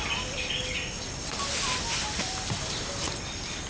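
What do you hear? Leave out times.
Rural outdoor ambience: a steady faint hum of insects with a few short bird chirps.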